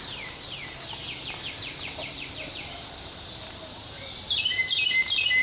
Disc Golf Course, Mississinewa Lake State Recreation Area, Peru, IN, USA - Birdsong and cicadas at Mississinewa Lake
Sounds heard at the disc golf course, Mississinewa Lake State Recreation Area, Peru, IN 46970, USA. Part of an Indiana Arts in the Parks Soundscape workshop sponsored by the Indiana Arts Commission and the Indiana Department of Natural Resources. #WLD 2020
Indiana, United States of America, 18 July 2020